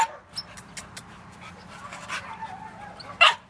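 A dog barking three times: one bark just after the start, then two in quick succession near the end.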